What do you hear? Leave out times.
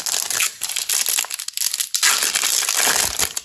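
A Bowman Chrome baseball card pack being torn open, its wrapper crinkling in a run of sharp crackles.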